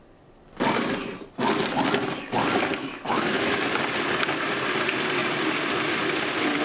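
Countertop food processor motor run in three short pulses, then held on steadily, its blade chopping basil, garlic and oil into pesto.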